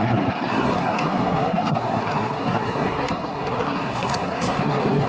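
Steady low rumble with a faint even hum, broken by a few light clicks and a knock about one and a half seconds in as hands wrench at a rusty steel gooseneck drop pipe, trying to twist it off by hand.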